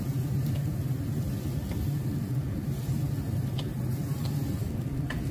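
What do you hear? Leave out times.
Metal spatula mashing and stirring spiced boiled potato in a stainless steel frying pan over a steady sizzle of frying, with a scattering of sharp clicks and scrapes as the spatula hits the pan.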